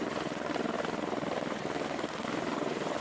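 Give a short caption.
V-22 Osprey tiltrotor flying in helicopter mode, its rotor and engine noise growing steadily louder as it approaches to land.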